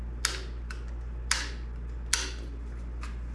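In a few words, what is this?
tractor engine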